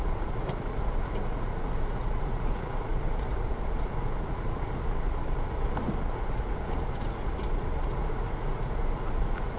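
Four-by-four's engine running loud and steady as it drives down a rutted dirt lane, with a few faint knocks.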